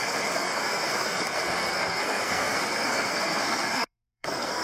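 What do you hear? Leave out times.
Small waterfall and rapids of a mountain stream rushing steadily.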